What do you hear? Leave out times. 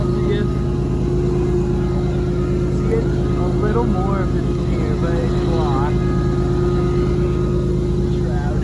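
Diesel locomotives idling: a steady low hum made of several held tones.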